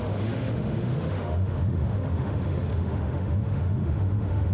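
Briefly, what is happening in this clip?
Pack of crate V8 dirt-track modified race cars running around the clay oval: a steady engine drone that rises and falls in pitch as the cars work through the turns.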